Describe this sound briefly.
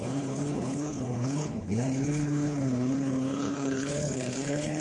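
Thai long-tail boat engines running hard at speed as the boats pass one after another, several engines overlapping.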